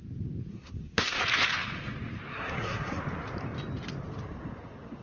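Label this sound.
rifle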